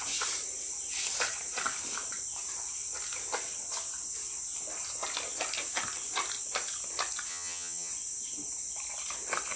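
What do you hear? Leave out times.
A dog crunching crispy snack sticks in short clusters of sharp crunches, over a steady high-pitched chirring of insects.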